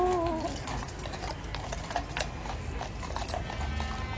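A horse's hooves clip-clopping on hard ground in a few irregular strikes, the sharpest about two and a half seconds in. A brief wavering vocal sound comes at the very start.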